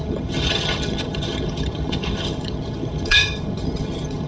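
Cutlery and dishes at a table: small taps and a brief scrape, with one sharp, ringing clink of metal on a plate about three seconds in.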